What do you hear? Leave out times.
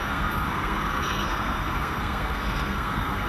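Steady low rumble and hiss of distant airport ambience, carrying far-off jet aircraft noise.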